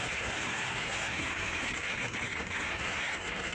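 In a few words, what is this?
wind noise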